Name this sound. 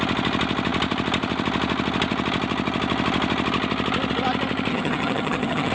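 boat engine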